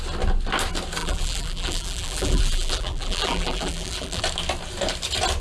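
Plastic shrink-wrap crinkling and tearing as a sealed trading-card box is unwrapped and its cardboard lid opened: a run of irregular crackles and small clicks.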